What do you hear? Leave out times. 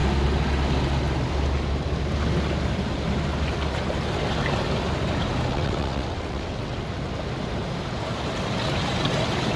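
Vehicles driving through floodwater running across a road: tyres swishing and splashing over a steady rush of water.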